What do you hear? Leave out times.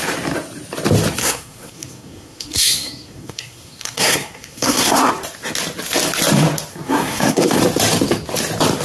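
A cardboard shipping box being opened by hand: packing tape and a label peeled and torn off, cardboard flaps and wrapping rustling, with a few sharp knocks as the box is handled.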